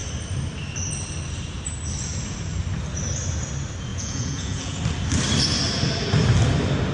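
Futsal ball being kicked and bouncing on a wooden indoor court in a large echoing hall, with short high squeaks of players' shoes on the floor over a steady low rumble. One sharp ball strike about five seconds in is the loudest sound.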